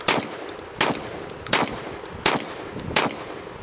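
Beretta A300 Ultima Patrol 12-gauge semi-automatic shotgun fired rapidly, five shots evenly spaced about three-quarters of a second apart, each with a short ringing echo.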